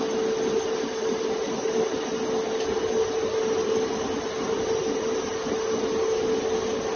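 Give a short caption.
Airbrush hissing as it sprays, over the steady hum of a spray booth's extraction fan.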